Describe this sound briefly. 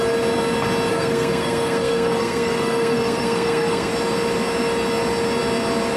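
Electric VNA man-up truck's hydraulic lift motor and pump whining steadily as the operator cab is raised up the mast.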